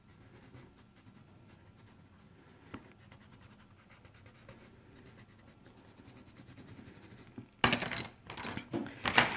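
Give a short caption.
Coloured pencil scratching softly on paper as a maze page is coloured in.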